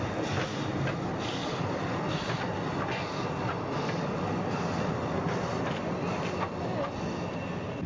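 Miniature live-steam locomotive, a replica of an Orenstein & Koppel narrow-gauge engine, running along its small track with its exhaust puffing about once or twice a second, over a steady hiss of steam and the clicking of its wheels on the rails.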